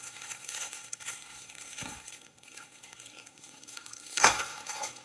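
Clear plastic food pouch crinkling and crackling as it is handled and shaken out over a plate. There is a soft knock about one and a half seconds in and a louder thump a little before the end.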